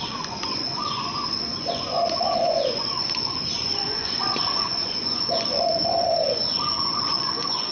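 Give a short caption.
Birds calling.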